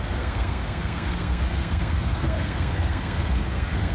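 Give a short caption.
Many fountain jets spraying and splashing back into the pool: a steady rushing hiss of falling water.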